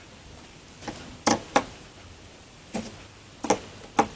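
Felt-tip markers handled and set down on a wooden desk: a few short, light clicks and taps, in two small groups about a second and a half and about four seconds in.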